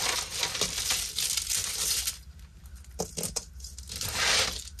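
Packaging crinkling and rustling as it is handled for about two seconds, then a few light clicks and another short rustle.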